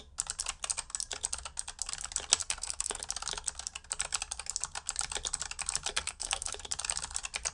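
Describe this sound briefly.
Typing on a Razer Huntsman Elite's clicky opto-mechanical key switches: a fast, continuous clatter of key clicks.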